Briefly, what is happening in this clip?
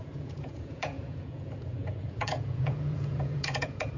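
Metal spanners working a bolt on a water pump's pipe flange.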